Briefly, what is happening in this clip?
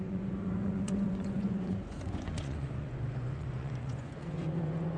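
Mercury outboard motor running under way.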